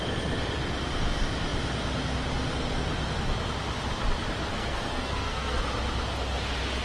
Lodz, Kilinskiego, EC1, Łódź Fabryczna